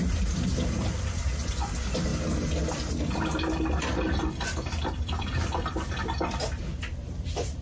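Kitchen tap running into a stainless-steel sink, with scattered clinks and knocks of dishes and utensils, the sharpest about four seconds in.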